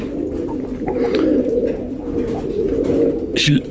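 Many domestic pigeons cooing at once, a steady low chorus of overlapping coos.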